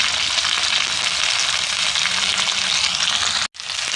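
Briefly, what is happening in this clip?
Sliced onions and green chillies sizzling steadily as they fry in a clay pot.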